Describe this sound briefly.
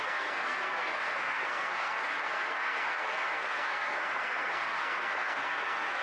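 Steady audience applause, a dense even clapping.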